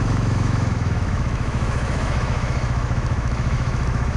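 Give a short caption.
Honda GB250 Clubman's single-cylinder four-stroke engine running under way. Its note changes several times as the rider speeds up and eases off.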